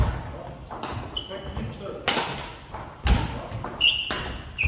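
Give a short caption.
Badminton drill in a reverberant sports hall.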